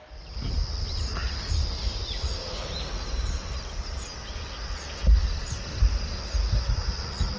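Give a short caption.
Outdoor dusk ambience.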